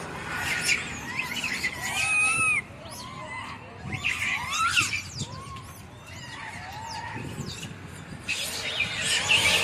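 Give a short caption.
A troop of rhesus macaques calling: many short, high squeals and chirps overlapping throughout, with scattered clicks and a low rumble underneath.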